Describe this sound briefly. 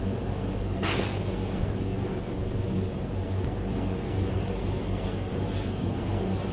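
Steady low machinery hum.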